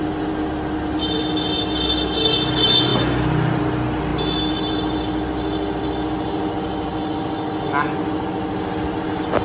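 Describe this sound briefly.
A steady machine hum holding several fixed tones.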